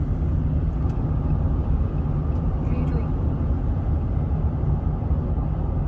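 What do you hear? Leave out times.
Steady road and engine noise of a car driving at highway speed, heard from inside the cabin: an even low rumble with no changes.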